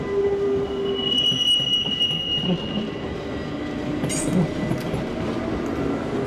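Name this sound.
train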